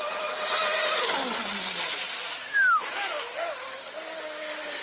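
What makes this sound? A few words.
RC boat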